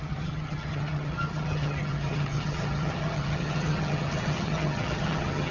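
Diesel engines of a telehandler and a tractor running, heard from inside the telehandler cab as a steady low hum that grows slowly louder.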